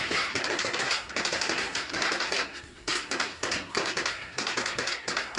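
Airsoft guns firing on full auto: dense, rapid clattering bursts of shots, with a brief lull about two and a half seconds in.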